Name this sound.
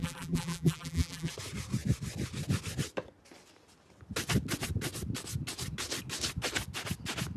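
shoe scrubbing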